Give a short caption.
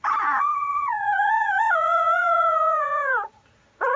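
Two-week-old Llewellin setter puppies whimpering and squealing in many short, pitch-bending cries.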